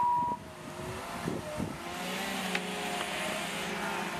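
Caterpillar 926M wheel loader: its reversing alarm gives a final beep at the start. Its diesel engine then runs on, revving up about two seconds in as the loader drives off.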